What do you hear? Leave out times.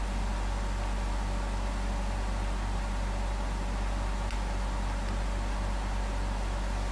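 Steady low electrical mains hum with evenly spaced overtones, unchanging throughout, with a couple of faint ticks.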